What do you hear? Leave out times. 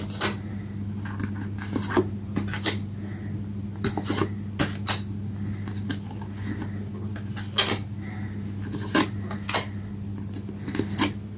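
Stiff postcards being slid past each other and flipped in the hands.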